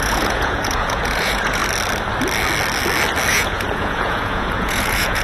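River current rushing steadily around a wading angler, with a few brief splashes.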